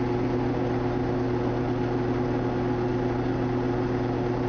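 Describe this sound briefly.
Milling machine spindle motor and drive running steadily, a constant hum with several held tones, as the spinning edge finder is fed up to the workpiece edge.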